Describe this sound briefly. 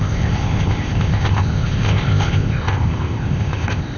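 Leafy amaranth plants rustling and their stems and roots tearing as they are pulled by hand from the soil of a clay pot, with scattered sharp clicks and the clink of bangles on the wrist.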